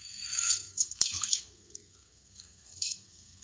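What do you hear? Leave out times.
Hot oil in an iron kadai crackling.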